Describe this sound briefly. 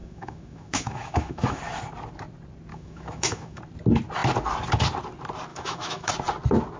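Stiff clear-plastic blister pack crackling and clicking as it is handled and flexed, a string of sharp irregular clicks with quieter rustling between them.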